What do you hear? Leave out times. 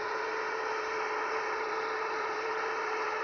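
Mi-8MTV-1 helicopter's turbine running on the ground with its main rotor standing still: a steady whine over a loud rushing noise.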